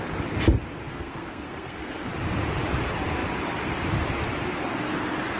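Steady rushing noise, with a single knock about three-quarters of a second in; the sound cuts off abruptly near the end.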